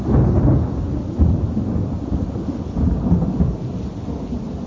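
Thunder rumbling continuously in low, swelling rolls that ease off a little near the end.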